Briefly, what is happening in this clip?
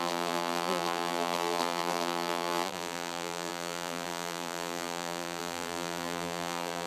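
The Brenta river in full flood, its muddy torrent rushing steadily through a walled channel.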